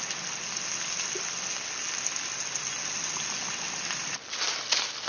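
Water pouring from a water bottle into a dog's bowl, a steady splashing hiss that stops abruptly about four and a half seconds in, followed by a few light knocks.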